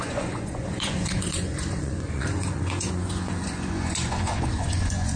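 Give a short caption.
Baby macaques biting and chewing raw carrot pieces, with sharp crunches and clicks here and there over a steady low hum.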